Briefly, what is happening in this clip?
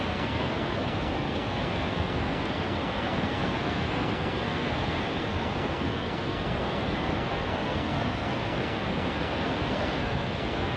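Steady roar of rushing water from flash-flooding streams and rain-fed waterfalls, even and unchanging throughout.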